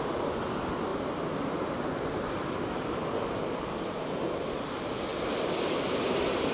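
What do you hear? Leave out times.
Ocean surf breaking and washing close around in shallow water: a steady rush of foaming water that swells and eases with the waves.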